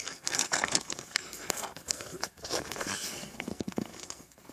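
Dry leaf litter and twigs rustling and crackling, with many small sharp snaps and crinkles.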